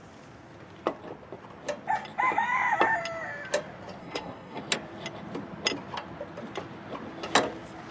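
A rooster crows once, about two seconds in, for under two seconds. Around it come sharp clicks and knocks from the metal PTO clutch being handled and slid onto the engine crankshaft.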